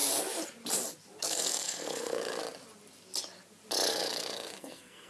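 A child making breathy, hissing vocal noises as an animal impression, here of a giraffe, in about four separate blows of different lengths.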